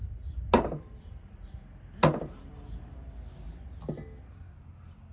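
A large curved cleaver chopping raw lamb on a wooden cutting board: two sharp chops about a second and a half apart, then a lighter third chop.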